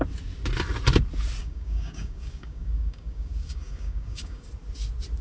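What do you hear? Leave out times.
Light handling noise.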